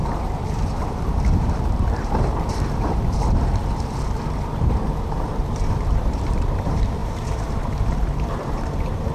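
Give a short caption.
Narrowboat's diesel engine running steadily as the boat moves slowly ahead, a low even hum.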